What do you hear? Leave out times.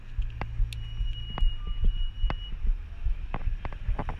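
Bicycle ridden along a city street: a steady run of clicks and rattles from the bike and its wire basket over the road, over low traffic rumble.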